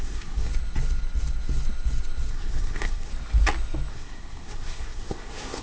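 Hands handling a plastic painting handle with a miniature on it: quick scratchy rubs about three a second, then a few soft knocks and bumps as it is turned and set down on a cloth.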